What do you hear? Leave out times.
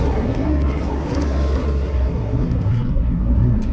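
Bobcat E42 mini excavator's diesel engine running steadily under load as its arm and thumb drag uprooted trees through brush, with branches cracking and snapping along the way.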